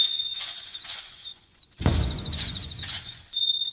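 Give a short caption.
Bell-like chimes struck several times with a long high ringing tone.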